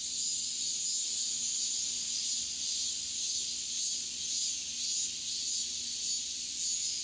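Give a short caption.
Cicadas singing in a dense, steady chorus of high-pitched buzzing.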